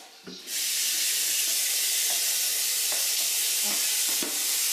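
Kitchen tap turned on about a second in and running steadily, cold water pouring over potatoes in a pot, with a few short knocks.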